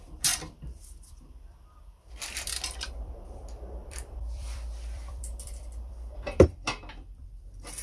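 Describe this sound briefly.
Metal parts of a cast-iron washing mangle being handled and fitted: irregular clinks, clicks and short scrapes.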